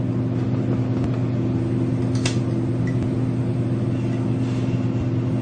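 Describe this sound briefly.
Steady low machine hum with a few light clicks and taps.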